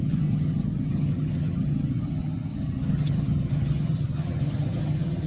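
A motor engine running steadily at low revs, a low hum with a faint high steady whine above it.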